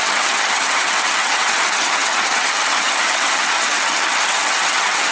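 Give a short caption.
Fast mountain stream rushing over rocks: a steady, even rush of water that does not change.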